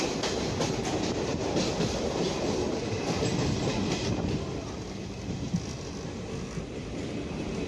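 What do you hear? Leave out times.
Passenger train running, heard from inside the coach: a steady rumble of wheels on rails with rapid clickety-clack over the rail joints.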